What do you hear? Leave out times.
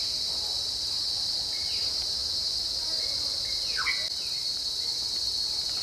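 Steady night-time insect chorus, a continuous high-pitched trill.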